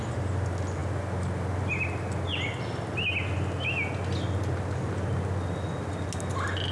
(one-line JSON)
{"title": "Coralville, IA, USA - Bullfrogs along Clear Creek", "date": "2021-04-17 10:04:00", "description": "Bullfrogs along the Clear Creek Trail in Coralville, Iowa recorded with Rode NT5 microphones in an A-B configuration into a Sound Devices Mixpre-6.", "latitude": "41.68", "longitude": "-91.59", "altitude": "205", "timezone": "America/Chicago"}